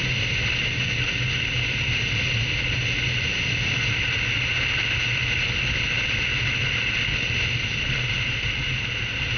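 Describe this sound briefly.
BMW R1200GS boxer-twin motorcycle riding at road speed, its engine running under a loud, steady rush of wind over the camera.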